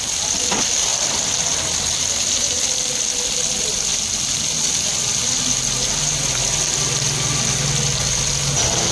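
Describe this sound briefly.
Whole masala-coated red snapper frying in oil on a flat steel tawa griddle: a steady high sizzling hiss.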